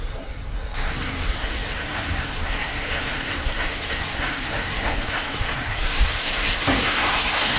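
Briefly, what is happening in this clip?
Chicken pieces frying in spice paste in a metal kadai, sizzling while a metal spatula stirs and scrapes them, with a few scrapes and knocks of the spatula against the pan.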